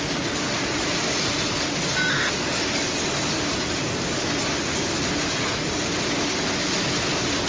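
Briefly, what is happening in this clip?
CSX double-stack container freight train rolling past, its well cars carried on steel wheels over the rails in a steady, unbroken rolling noise.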